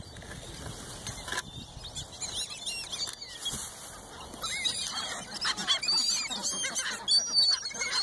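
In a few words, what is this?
bird flock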